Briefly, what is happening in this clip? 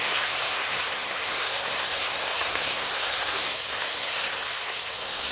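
Pieces of red snapper frying in hot oil in a wok.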